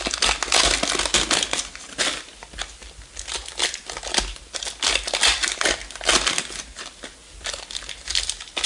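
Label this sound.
card pack wrapper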